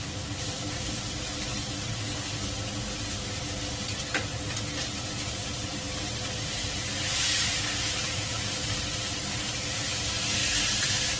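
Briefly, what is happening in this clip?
Beef steaks sizzling in olive oil in a stainless frying pan, turned with metal tongs.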